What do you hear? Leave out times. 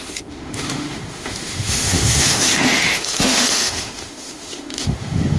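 Mountain bike ridden on a dry dirt trail: tyres rolling and skidding over loose dirt and gravel, the noise rising and fading in several swells as the rider passes, with sharp knocks from the bike.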